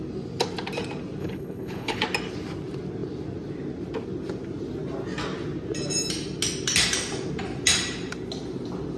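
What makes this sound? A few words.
hoof nippers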